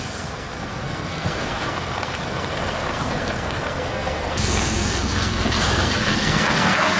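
Diesel road train (Cat prime mover pulling two trailers) running, a steady rumble of engine and tyres that grows louder over the last few seconds.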